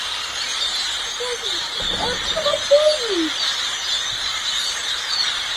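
A large flock of black birds calling all at once from the trees, a dense, continuous high-pitched chatter. A few lower gliding sounds stand out in the middle.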